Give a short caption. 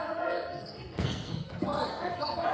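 Volleyball rally in a gymnasium: the ball knocking off hands and the floor.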